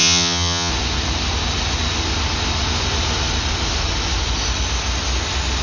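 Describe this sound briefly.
Heavy rain falling steadily, with the low drone of a WDP-4 locomotive's EMD two-stroke diesel engine and the rolling of its coaches as the train pulls out.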